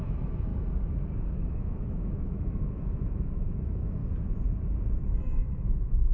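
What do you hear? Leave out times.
Emergency vehicle siren.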